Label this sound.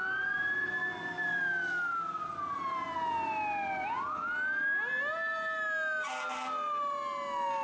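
fire truck siren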